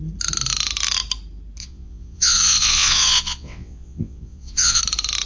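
A grey tabby cat giving three raspy meows, each about a second long and falling in pitch, with a rapid rattle running through each call.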